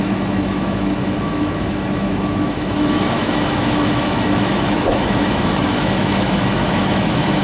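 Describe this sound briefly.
Steady drone and hum of a Kannegiesser continuous batch (tunnel) washer line and other industrial laundry machinery running.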